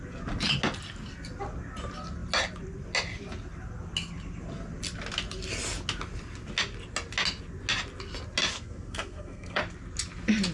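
Spoon and fork clinking and tapping against plates and glass bowls during a meal: a couple of dozen short, sharp clinks at irregular intervals, with a low steady hum underneath.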